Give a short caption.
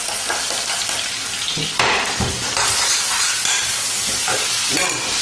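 Egg, würstel and tuna sizzling in oil in a frying pan, with a utensil stirring the food and a few sharp knocks against the pan.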